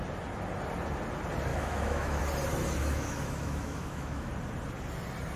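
Low, steady rumble of a motor vehicle that swells louder from about one and a half to three and a half seconds in, then eases off, as a vehicle going past does.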